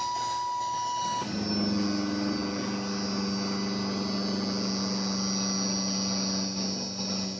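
DC motors of a homemade 3D printer built from salvaged inkjet-printer mechanisms, running under closed-loop control as the print bed moves. A single steady high tone gives way about one and a half seconds in to a lower steady hum with a high whine above it, which fades near the end.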